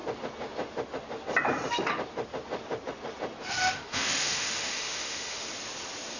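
Small steam tank engine puffing with a fast regular chuff, about four beats a second, with two short high tones near one and a half and three and a half seconds in. It then stops and lets off a long, steady hiss of steam that slowly fades.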